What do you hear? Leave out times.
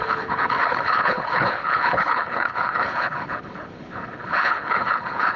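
Muffled rubbing and scraping noise from an EKEN H9 action camera inside its waterproof case, worn on a moving dog's collar. The noise comes and goes in surges.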